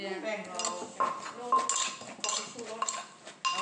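Wooden pestle and metal spoon knocking against a clay mortar while shredded green papaya salad is pounded and tossed: about six irregular sharp knocks, several leaving a short ring.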